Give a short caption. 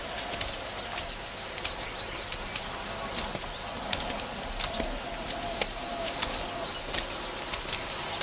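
Outdoor ambience of birds chirping over a steady high-pitched tone.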